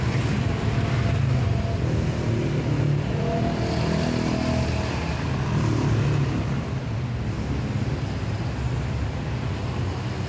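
Steady low rumble of road traffic and motor engines, with faint short tones mixed in about three to four seconds in.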